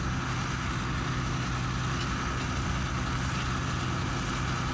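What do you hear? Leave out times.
John Deere tractor's diesel engine running steadily, growing gradually louder.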